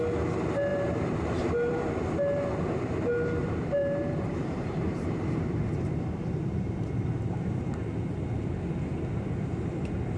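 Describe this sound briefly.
Airliner cabin noise during takeoff.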